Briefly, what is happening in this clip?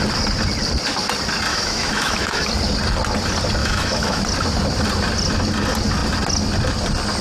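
Outdoor ambience with the microphone on the move: a constant low rumble with scattered clicks and knocks, under a steady high-pitched drone.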